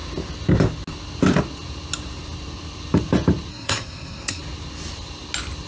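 Retaining clips on a Chevelle A/C-heater control panel being popped off by hand: a series of short, sharp clicks and snaps, roughly a second apart, with a quick run of three or four clicks about three seconds in.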